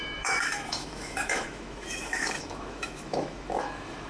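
Onion pieces tipped from one stainless steel bowl into another: a string of light, irregular taps and clinks of steel on steel, a few of them ringing briefly.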